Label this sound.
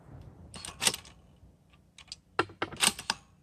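rifle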